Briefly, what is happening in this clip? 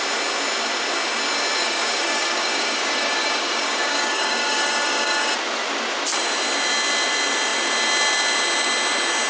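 TIG welding arc hissing steadily as filler rod is fed into a sheet-metal seam.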